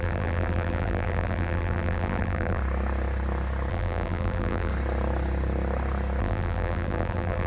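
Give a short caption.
Piper Cherokee 180's four-cylinder Lycoming engine and propeller idling steadily on the ground, a continuous low drone with no change in speed.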